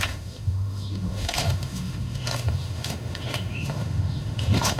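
Metal spoons clinking and tapping against an aluminium serving bowl as a whole roast chicken is lifted and settled onto the leaves: several separate sharp clinks, the loudest near the start and about one and a half seconds in.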